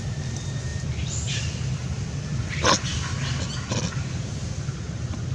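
A few short animal calls: a high falling squeal, then a sharp, louder call about three seconds in and two fainter ones after it. A steady low rumble runs underneath.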